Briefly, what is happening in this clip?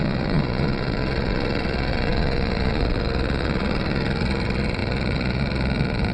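Gilera Runner scooter engine running steadily.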